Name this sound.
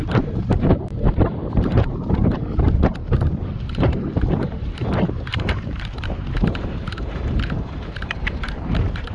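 horse hooves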